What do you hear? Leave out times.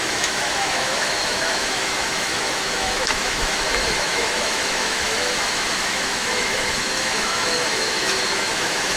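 Airliner cabin during boarding: the steady hiss of the cabin ventilation under the murmur of passengers talking.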